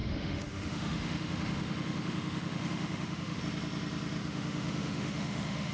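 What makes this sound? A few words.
car engine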